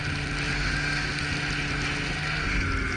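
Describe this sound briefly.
Snowmobile engine under way.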